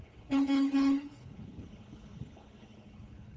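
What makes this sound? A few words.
car horn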